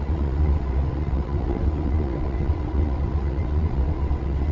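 Class 166 'Turbo' diesel multiple unit heard from inside the passenger saloon while running at speed: a steady low rumble of its six-cylinder turbo-diesel engine, transmission and wheels on the track. Near the end, a two-note falling chime from the train's public-address system begins, signalling an announcement.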